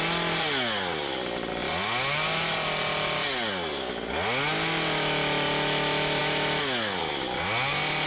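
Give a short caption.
Stihl MS 193 C small two-stroke carving chainsaw running at high revs and cutting into wood. The engine pitch sags and comes back up again and again as the bar is worked in and out of the cuts. The sound breaks off abruptly for a moment a few times.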